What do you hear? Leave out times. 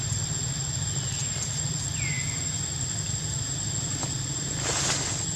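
Outdoor forest ambience: a steady low rumble and a constant thin high whine, with a few brief rustles.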